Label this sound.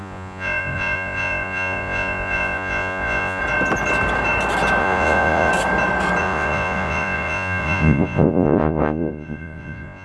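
crossing bell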